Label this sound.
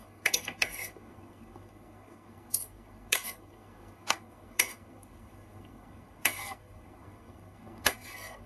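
cutlery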